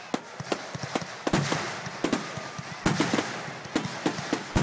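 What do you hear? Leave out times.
Aerial fireworks shells bursting in quick, irregular succession.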